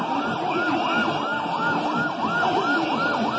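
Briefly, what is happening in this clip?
Ambulance siren yelping in a fast, evenly repeating rise and fall, over the dense din of a large crowd.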